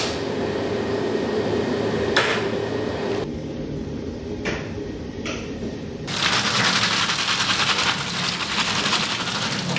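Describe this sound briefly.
Kitchen tap water running into a stainless steel sink as shellfish and snails are rinsed by hand. The water is interrupted by a stretch of rapid clattering of shells and bowls.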